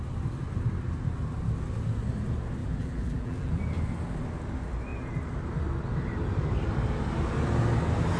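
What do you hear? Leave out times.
A car passing on the street outside.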